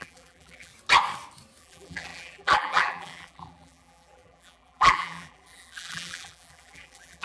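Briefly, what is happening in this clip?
A pug barking at a remote-control toy crab.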